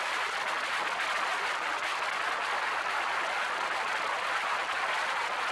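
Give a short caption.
Steady, unbroken rushing noise of an open-cockpit aircraft in flight: airflow and engine noise blended into an even hiss.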